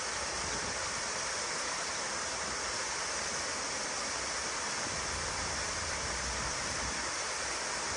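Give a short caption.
Courtyard waterfall pouring steadily, an even rushing of falling water, with a low rumble that swells and fades now and then.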